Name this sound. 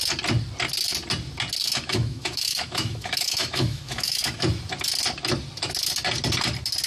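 ratchet wrench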